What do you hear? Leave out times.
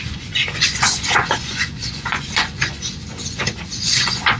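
Sheets of printed paper rustling and sliding over one another as a hand leafs through a stack of pages: a string of short, irregular crinkles and scrapes.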